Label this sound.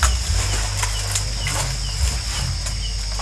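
insects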